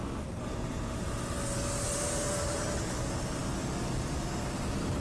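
Heavy wind rush buffeting the microphone over a Bajaj Pulsar NS160's single-cylinder engine running hard at full throttle, the motorcycle accelerating at highway speed.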